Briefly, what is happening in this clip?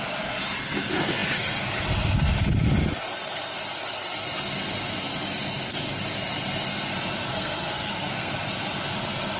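Steady airy hiss of a hot-air rework gun blowing.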